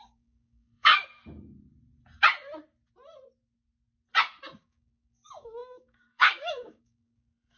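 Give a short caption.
Goldendoodle puppy barking at its own reflection in a mirror.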